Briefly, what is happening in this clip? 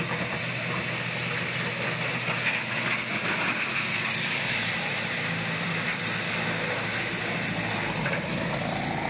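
Electric-motor, belt-driven wood crusher running as branches are fed in and shredded: a loud, dense, steady din with a low hum underneath.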